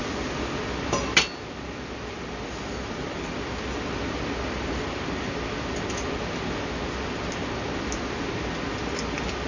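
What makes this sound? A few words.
light fixture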